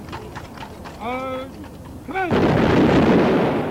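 Military funeral firing party: drawn-out shouted commands, then a single rifle volley about two and a half seconds in, a sharp report that rolls off over a second or so.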